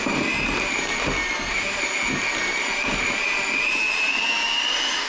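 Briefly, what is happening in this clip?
Black+Decker electric hand mixer running, beating peanut butter and confectioner's sugar in a glass measuring cup.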